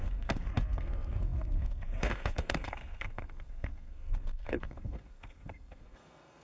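Car crash heard from inside the vehicle: a run of loud bangs, knocks and clattering over a heavy rumble, with the sharpest knocks about two and four and a half seconds in. It cuts off abruptly about five and a half seconds in.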